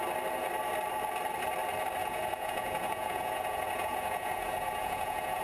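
Steady, loud vibration carried up the trolley pole of a running Sydney R-class electric tram to a pole-mounted camera, heard as a dense unbroken hum with a strong mid-pitched band, mixed with wind.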